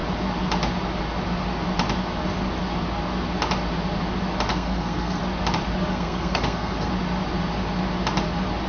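Sparse clicking of computer keys, about one click a second, several in quick pairs, over a low steady hum.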